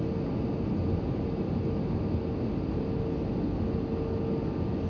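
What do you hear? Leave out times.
Cabin noise inside an Airbus A320 on descent for landing: the steady roar of the engines and the airflow over the fuselage.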